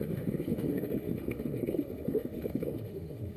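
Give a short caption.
Scuba diver breathing underwater through a regulator.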